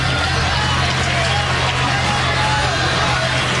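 Ballpark crowd murmur with faint distant voices, over a steady low hum.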